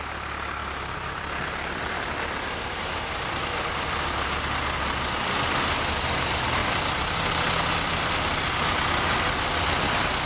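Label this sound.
tractor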